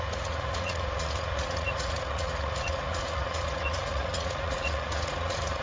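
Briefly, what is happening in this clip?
Film-projector sound over a countdown leader.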